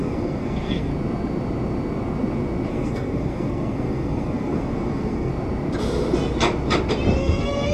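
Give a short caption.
R143 subway train with Bombardier MITRAC propulsion.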